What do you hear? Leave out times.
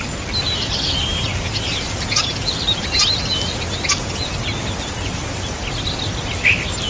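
Small birds chirping and calling over a steady outdoor hiss.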